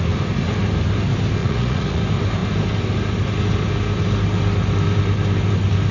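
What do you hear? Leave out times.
Car engine running steadily while driving, a loud low drone that cuts in suddenly.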